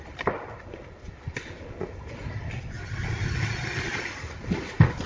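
A few sharp knocks and clatter from an aluminium shower-cabin frame and glass panels being handled, the loudest near the end, over a steady low rumble.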